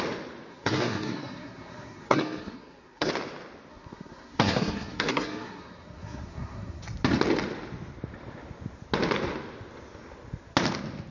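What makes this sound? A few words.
fireworks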